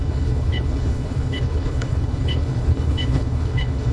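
Uniden EXAI7980 cordless phone handset beeping as its number keys are pressed one at a time: five short beeps, roughly a second apart, each a key's confirmation tone. A steady low hum runs underneath.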